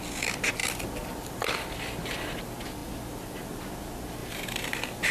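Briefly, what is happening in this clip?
Scissors snipping through a flattened cardboard toilet paper roll in short cuts.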